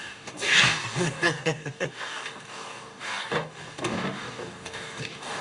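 Wordless human voice sounds, breathing and a short chuckle, after a band has just stopped playing. A few sharp knocks come later.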